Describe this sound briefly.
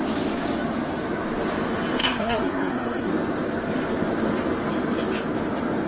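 Tomahawk steaks sizzling over a grease flare-up on a Recteq RT-B380 Bullseye pellet grill at full heat.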